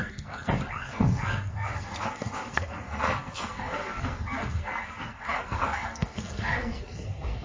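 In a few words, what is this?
puppy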